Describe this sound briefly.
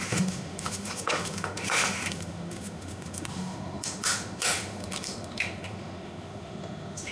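A metal spoon stirring thick chocolate brownie batter in a ceramic bowl, with irregular scraping and clinking against the bowl.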